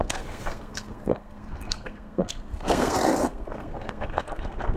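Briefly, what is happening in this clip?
Close-miked slurping of saucy noodles in four long, noisy pulls, with wet chewing and small mouth clicks between them.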